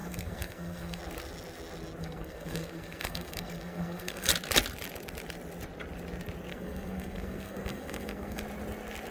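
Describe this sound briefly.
E-bike drive motor humming steadily under pedal assist while riding, over low wind and road rumble.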